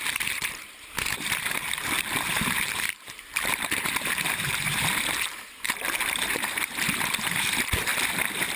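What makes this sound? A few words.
water splashing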